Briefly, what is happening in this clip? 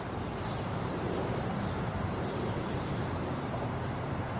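Steady low mechanical hum under background noise.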